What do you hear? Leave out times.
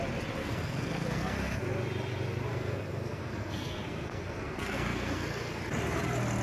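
Busy street noise with motorbikes and traffic passing and indistinct voices. The sound shifts abruptly several times.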